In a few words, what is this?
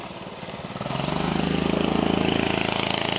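engine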